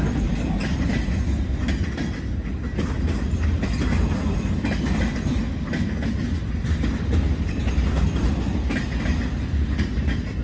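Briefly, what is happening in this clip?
Freight train of empty centerbeam flatcars rolling past close by: a steady heavy rumble of steel wheels on rail with a continuous clickety-clack of wheels over the joints.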